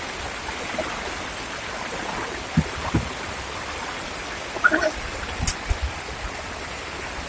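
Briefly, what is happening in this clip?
Heavy rain falling steadily on a river surface and a wooden jetty, a constant hiss.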